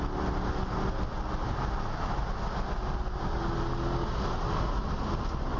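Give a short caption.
Chevrolet C5 Corvette's V8 heard from inside the cabin at speed on a race track, the engine note repeatedly climbing under acceleration and falling away between corners, over constant road and wind noise.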